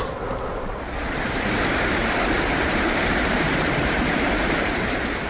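River water rushing, a steady, even hiss that fades out near the end.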